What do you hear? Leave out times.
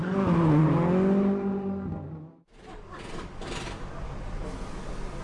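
Rally car engine on the track revving up and down through a corner.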